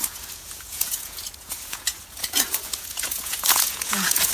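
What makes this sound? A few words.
footsteps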